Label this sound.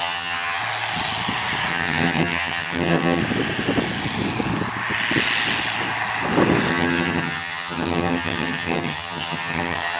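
tractor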